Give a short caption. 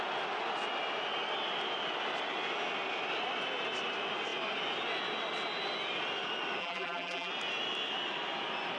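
Large stadium crowd roaring as a try is grounded: the roar swells at once and holds steady.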